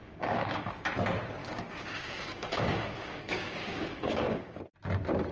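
A series of knocks and clunks from a car's tailgate and tail lamp being handled, about six in all, the loudest about two and a half seconds in.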